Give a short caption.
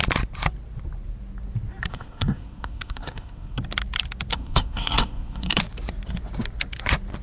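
Irregular clicks and taps on a computer keyboard, a few of them sharper and louder, over a steady low hum.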